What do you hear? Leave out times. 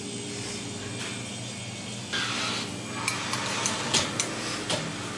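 Electric snow-ice shaver shaving a flavoured ice block.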